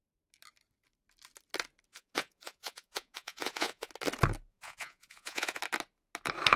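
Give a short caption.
Velcro discs joining toy play-food pieces being pried apart with a knife: a run of short crackling rips and clicks, with about five louder, longer rips.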